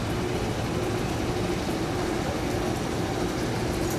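JR 211 series electric train standing at the platform, its onboard equipment giving a steady hum with a constant tone.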